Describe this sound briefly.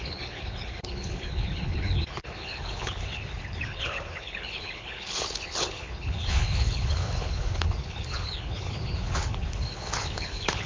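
Outdoor ambience: a steady low wind rumble on the microphone.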